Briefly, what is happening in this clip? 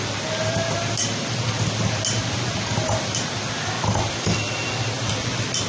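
Scissors cutting through folded cloth.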